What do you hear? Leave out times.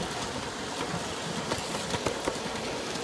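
G scale model train running on its track: the electric motor's steady, slightly wavering whine over the rumble and clicking of the wheels on the rails.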